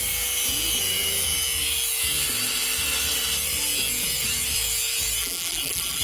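Handheld angle grinder grinding a bevel onto the cut steel edge of an air-tank drum: a steady motor whine under the hiss of the abrasive disc on steel.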